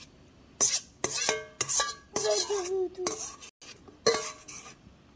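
Metal spoon scraping and clinking against a stainless steel bowl, a run of irregular scrapes and knocks as fruit pulp is scraped out.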